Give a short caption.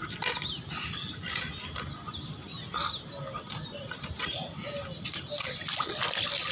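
German shepherd's paws splashing through shallow standing water, with birds chirping in the background.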